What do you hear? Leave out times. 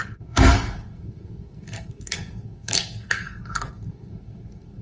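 Eggs beaten with a metal fork in a ceramic bowl.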